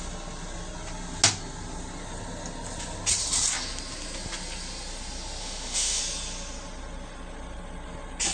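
Long Island Rail Road M7 railcar toilet flushing: a short hiss about three seconds in, then a longer rinse spray that fades away about six seconds in, with a click near the start and another near the end. Under it runs the steady rumble of the train.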